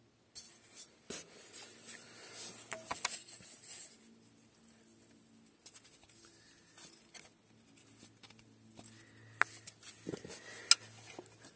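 Close-up handling noise: rubbing and scraping with scattered sharp clicks, starting about half a second in, over a faint steady low hum. A few louder sharp clicks come near the end.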